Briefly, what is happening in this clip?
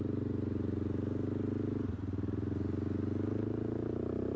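Yamaha XMAX 300 scooter's single-cylinder engine running through a GP Racing aftermarket exhaust, heard from the rider's seat. Its revs rise and fall several times as it rides.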